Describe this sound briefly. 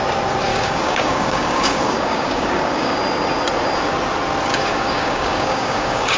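Steady hum of a commercial kitchen's ventilation, with a few sharp clinks of a metal spatula and utensils against stainless-steel trays.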